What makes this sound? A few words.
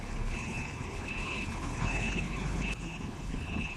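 forklift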